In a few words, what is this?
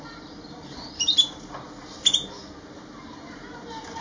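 finch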